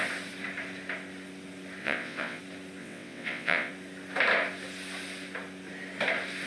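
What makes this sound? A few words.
broom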